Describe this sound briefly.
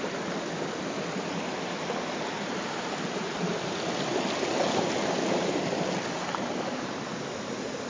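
Steady rush of water falling at a waterfall.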